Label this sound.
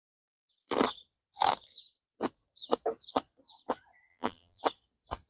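chewing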